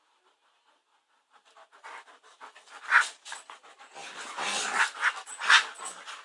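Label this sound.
dog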